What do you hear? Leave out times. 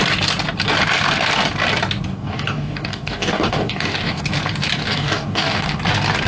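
Plastic packaging crinkling and rustling as a small figurine is unwrapped from a foil blind-box bag and a clear plastic inner bag.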